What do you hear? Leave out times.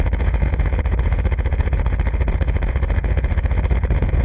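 Vehicle travelling along an asphalt road: a loud, steady rush of wind on the microphone and road noise, unchanging throughout.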